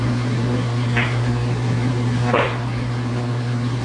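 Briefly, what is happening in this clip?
Pool balls clicking a few times: cue tip on cue ball and balls striking one another.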